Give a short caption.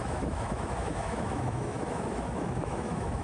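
Canal express boat's engine running loud and steady while the boat is underway, with wind noise over it.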